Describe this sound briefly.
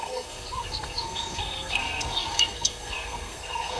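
A bird chorus: many birds chirping and calling over one another without a break, with a dense run of repeated lower calls beneath the chirps.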